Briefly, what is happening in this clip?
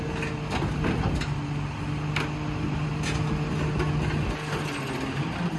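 Lodal EVO split-body garbage truck's diesel engine running, its pitch stepping up and down as it revs.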